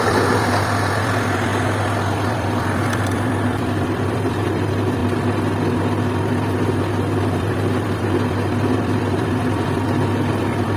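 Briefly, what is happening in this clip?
Metal lathe running steadily with a low motor hum, its tool cutting metal on the spinning workpiece.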